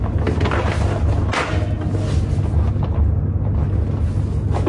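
Mamakiddies folding baby high chair being unfolded by hand: light handling rustle, then one sharp plastic click about one and a half seconds in as the frame is turned down into its open position, over a low steady hum.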